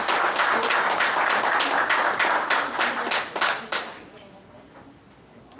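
Applause from a small group of people clapping by hand, dying away about three and a half seconds in.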